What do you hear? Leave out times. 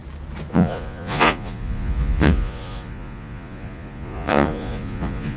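A handful of separate metallic clinks and knocks from hand tools and small metal parts being handled while the motorcycle's inlet rubbers are unbolted.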